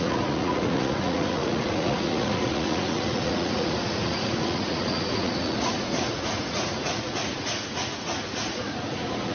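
Stainless steel coating pan machine running with its blower fan on, a steady mechanical hum. About five and a half seconds in comes a quick run of about ten sharp ticks, roughly three a second, lasting about three seconds.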